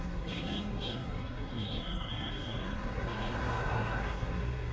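Road traffic in a slow jam: a steady low rumble of idling and creeping vehicles, with a few faint high tones held briefly about two to four seconds in.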